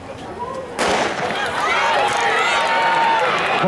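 A starting gun fires once about a second in, and the crowd immediately breaks into loud, sustained cheering and screaming from many voices as the 100 m sprint gets under way.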